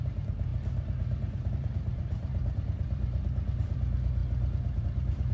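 Harley-Davidson Milwaukee-Eight 117 V-twin of a 2019 CVO Street Glide idling steadily, a loud, even low rumble.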